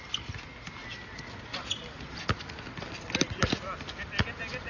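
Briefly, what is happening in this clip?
Basketball being dribbled on an outdoor hard court, a run of irregularly spaced bounces, with players' voices in the background.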